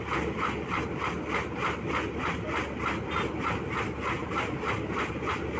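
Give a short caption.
Rice combine harvester running: a loud, dense mechanical din while it cuts.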